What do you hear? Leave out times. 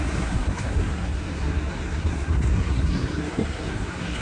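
Vehicle cabin noise while driving slowly: a steady low rumble of engine and road with a faint steady hum above it.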